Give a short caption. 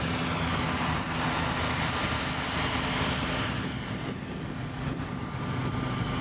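John Deere S690 combine harvester running at work in a corn field: a steady, loud machine noise of engine and threshing.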